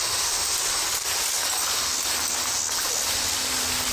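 Outdoor ambience: insects calling in a steady pulsing chorus over a low rumble on the microphone, with scattered light clicks.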